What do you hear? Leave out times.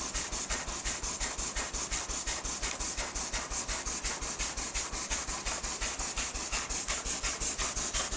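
Nearly 100-year-old Peerless size K steam engine running steadily.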